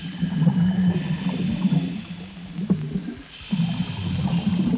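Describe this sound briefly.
Scuba divers breathing through their regulators underwater: several breaths with short pauses between, each a hissing draw and a low bubbling rumble of exhaled air.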